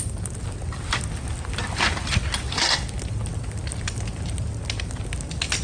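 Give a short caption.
Crunching and scraping of tent poles and fabric being handled on snow.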